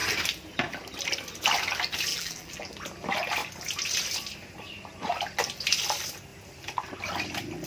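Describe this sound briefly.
Water splashing and dripping into a plastic dipper in irregular bursts as wads of white fibre filter padding are rinsed and wrung out by hand.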